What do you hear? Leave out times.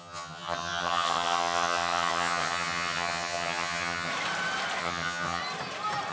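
A table tennis rally.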